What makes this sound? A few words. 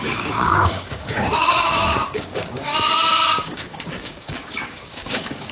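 lamb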